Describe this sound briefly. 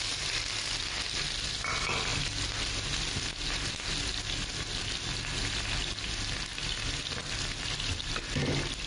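Sliced onions dropped into hot oil in a non-stick frying pan.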